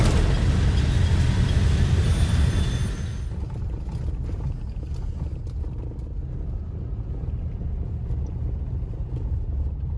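Road noise inside a car driving on an unpaved dirt road: a steady low rumble of tyres and engine with loud hiss over it, which drops suddenly about three and a half seconds in to a quieter low rumble with faint scattered ticks.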